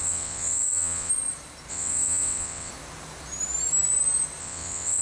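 Marmoset whistling, five thin high-pitched calls that each rise slightly, over a steady low rumble.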